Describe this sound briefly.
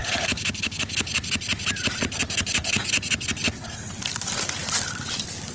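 Friction fire-lighting with a fire plough: a wooden stick rubbed back and forth along a groove in a split bamboo board, with a dry, rasping scrape on each stroke.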